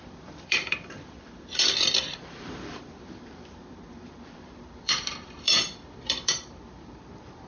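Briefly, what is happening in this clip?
Plastic measuring cups and a glass knocking and clinking against a stainless steel mixer-grinder jar and plates as ingredients are added, in a series of separate sharp knocks with quiet in between.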